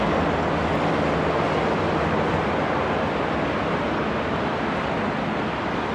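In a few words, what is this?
airplane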